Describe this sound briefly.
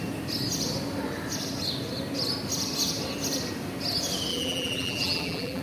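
Rock pigeons feeding.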